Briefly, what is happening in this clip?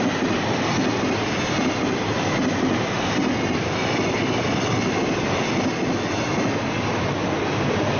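JR Freight EF210 electric locomotive and its container freight train passing close by.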